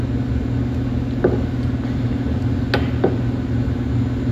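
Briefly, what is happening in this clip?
Hand wire strippers clicking a few times while stripping insulation off thin LED bulb leads, over a steady low hum.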